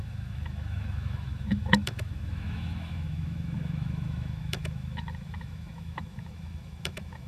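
Low, steady rumble of road traffic, with a few sharp, scattered clicks over it.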